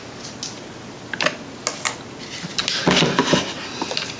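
Irregular plastic clicks and knocks as the grinder's plastic housing and switch assembly are handled and fitted together by hand, with a quick cluster of clicks a little after halfway.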